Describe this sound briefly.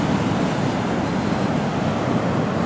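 Sea waves breaking on a sandy beach: a steady rushing surf, with some wind on the microphone.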